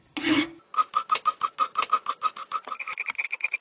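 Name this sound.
file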